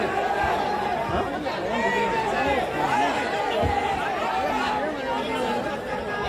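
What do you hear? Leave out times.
A large crowd of men's voices talking over one another, loud and unbroken, with no single voice standing out.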